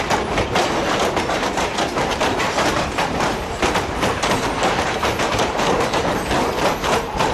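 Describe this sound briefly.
Passenger coaches rolling past close by, their steel wheels clicking rapidly over the rail joints.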